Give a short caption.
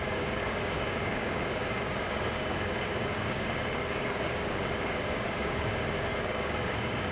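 A steady machine hum that holds constant throughout, with several fixed tones over a noisy drone.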